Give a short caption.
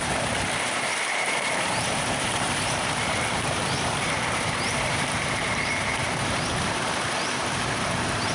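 Steady outdoor rushing hiss, like water or rain.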